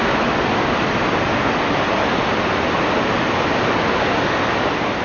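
Steady rushing outdoor noise, fading out near the end.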